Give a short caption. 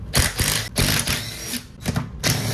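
Cordless drill-driver running crankcase bolts out of a Kawasaki STX-15F jet ski engine in repeated short bursts.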